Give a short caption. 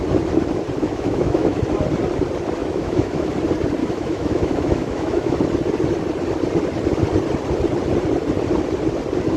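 Wind tunnel running: a steady rush of air, growing slightly louder as the airspeed is turned up.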